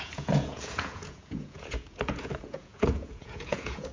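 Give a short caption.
Kittens scrabbling about inside a cardboard box: irregular light taps, scratches and rustles of paws on cardboard.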